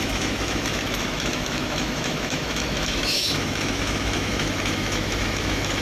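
HP LaserJet Pro MFP M126nw laser printer starting up after a restart, its motors and gears running steadily as it initializes. There is a click right at the start and a short hiss about three seconds in.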